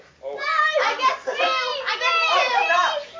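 Several children's voices calling out excitedly at once, with no clear words and a short break about half a second in.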